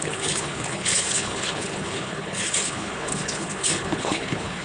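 Wet soaked rice and urad dal being scraped by hand out of a plastic bowl into a steel mixer jar: a few short, soft crunching and scraping sounds of the grains sliding and dropping into the jar.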